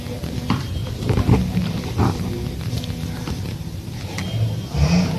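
A baby's brief grunting vocal sounds and soft bumps, loudest near the end, over a steady low hum.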